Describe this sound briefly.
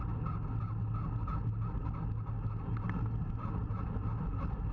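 Steady wind rushing over the microphone of an action camera on a road bike at racing speed, mixed with road noise from the bike rolling over tarmac.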